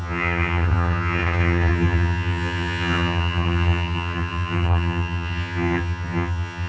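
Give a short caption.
Wind rushing over an action camera's microphone in paragliding flight: a constant low rumble and buffeting, with faint steady high tones above it.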